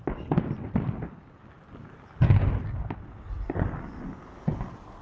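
Fireworks salute shells bursting in the sky: a quick string of bangs in the first second, the loudest about two and a half seconds in with a trailing rumble, then a couple of scattered bangs.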